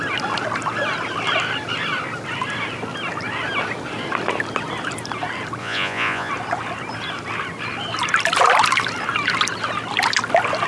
Loix, France - Salt marshes
Between the salt marshes, sound of the lapping. At the backyard : Pied Avocet, Little Egret, Black-winged Stilt and Zitting Cisticola.
20 May 2018